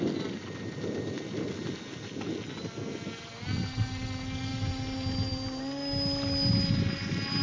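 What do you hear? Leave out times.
Electric motors and propellers of radio-controlled models whining, their pitch stepping and gliding up and down with the throttle.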